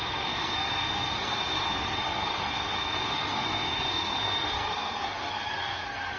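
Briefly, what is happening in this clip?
General Electric CF6 turbofan on an Airbus A330-300 running steadily at ground idle with a high whine over a rushing roar.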